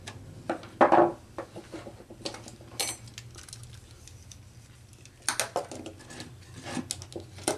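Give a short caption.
Handling noise of bench wiring work: wire, plastic contactor parts and a screwdriver being moved and set down on a wooden bench, making scattered clicks and knocks.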